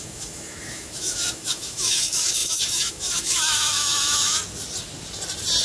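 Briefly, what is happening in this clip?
A bumble bee buzz-pollinating inside a rose: faint, high-pitched buzzing in about five short bursts with pauses between them. This is the vibration of her flight muscles that shakes pollen loose from the anthers.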